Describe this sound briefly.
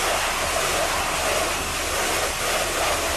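Pressure washer spraying water.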